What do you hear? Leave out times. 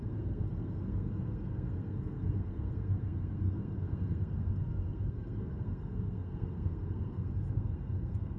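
Steady low engine and road noise inside a moving car's cabin.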